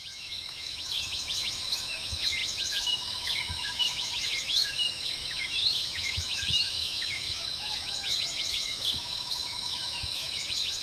種瓜路4-2號, Puli Township - Birdsong
Crowing sounds, Bird calls, Early morning
Zoom H2n MS+XY
Puli Township, Nantou County, Taiwan, 11 June 2015